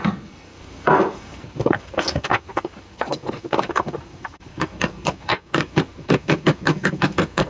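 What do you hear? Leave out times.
Knocks and clatter of a jointer's Shelix cutter head and its bearings being handled and set into a wooden clamping jig.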